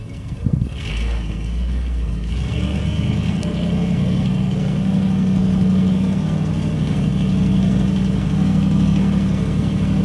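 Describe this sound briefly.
1967 Dodge 500 grain truck's gasoline engine running steadily as the truck drives slowly across grass.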